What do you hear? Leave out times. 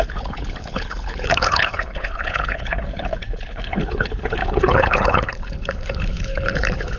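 Underwater sound picked up through an action-camera housing: water rushing and bubbling in irregular surges over a steady low rumble.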